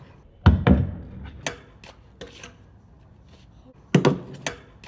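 Stunt scooter wheels and deck banging down on a wooden box and the asphalt: two heavy thuds about a second in and a lighter knock after them, then another hard landing with a second knock near the end, as the rider comes down from a jump.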